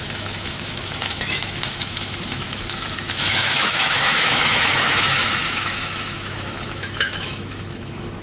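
Shallots, chillies and curry leaves sizzling in hot oil in a steel kadai, with a few light clicks. About three and a half seconds in, the dal-based sambar liquid is poured onto the hot tempering and the sizzle flares loud, then dies away over the next few seconds as the liquid cools the oil.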